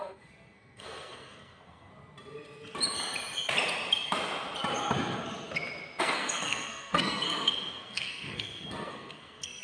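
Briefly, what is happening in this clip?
Badminton rackets striking a shuttlecock during doubles rallies: a string of sharp hits echoing in a large hall, with players' voices in between.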